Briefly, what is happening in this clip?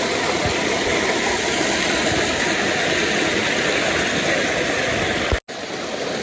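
Steady rush of a shallow mountain stream running over stones and boulders.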